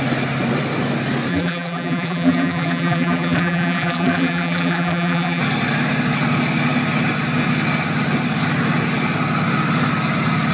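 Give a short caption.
Diesel engine of a Wirtgen WR 2000 soil stabilizer running steadily under way: an even low drone with a steady high whine above it.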